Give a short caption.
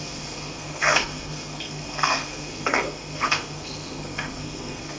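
Steel ladle stirring baby corn through a thick gravy in a nonstick kadai: irregular clicks and scrapes of metal on the pan.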